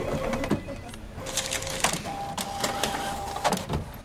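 Office photocopier running: a whirring mechanism with clicks and clatter in several short runs, the pitch of the whir changing partway through, and a knock near the end.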